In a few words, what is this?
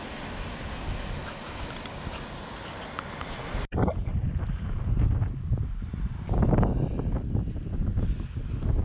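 wind noise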